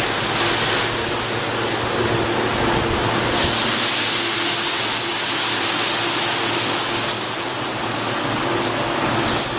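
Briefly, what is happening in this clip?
Christ Varius automatic rollover car wash in its brush wash: water spraying and hissing while the rotating brushes sweep over the car, with a steady hum underneath.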